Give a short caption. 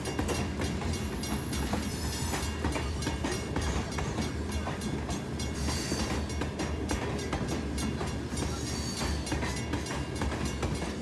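Freight train of boxcars and open hopper cars rolling past: a steady rumble and clatter of steel wheels on the rails, with a few short high squeals now and then.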